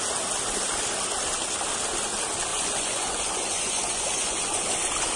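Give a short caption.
Steady rush of water falling and running at a waterfall that is low in the dry season, with only two of its five streams still flowing.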